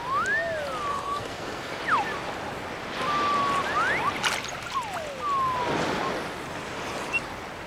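Plastic water flute blown in a string of short whistled notes that slide smoothly up and down in pitch, like a bird call, over a steady wash of sea water.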